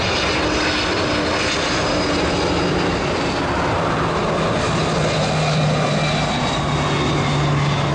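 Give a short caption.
Jet airliner engines running, a steady roar that grows gradually louder.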